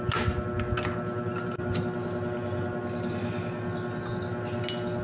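Metal motorcycle clutch parts clinking as they are fitted back into the engine case by hand: one sharp click about half a second in, a few light taps, and a short ringing ping near the end, over a steady electrical hum.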